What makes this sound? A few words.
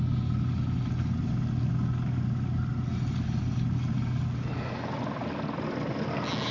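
outboard motor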